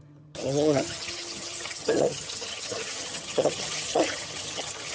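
Sliced onions frying in hot oil in a metal pot, a steady sizzle that starts abruptly about half a second in.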